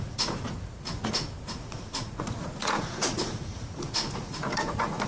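Loom rubber bands being stretched and slipped onto the clear plastic pegs of a bracelet loom, giving small irregular clicks and taps, about two a second.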